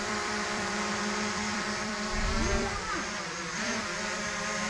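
Small quadcopter drone hovering close overhead: the propellers and motors make a steady, even whine made of several pitches at once over a hiss.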